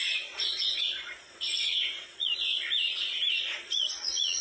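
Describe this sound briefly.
Caged brown-chested jungle flycatcher (sikatan londo) singing continuously in varied, rapid chattering phrases and trills.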